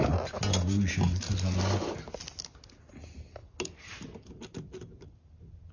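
A voice speaks briefly at the start. Then come scattered light metallic clicks and one sharp tap about three and a half seconds in, as a steel tape measure is handled and set against the chassis frame.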